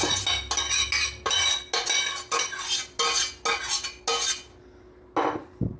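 Metal spoon scraping and knocking inside a stainless-steel saucepan to get out the last of the tomato sauce, about a dozen quick scrapes, two or three a second. Two more knocks follow about a second after the scraping stops.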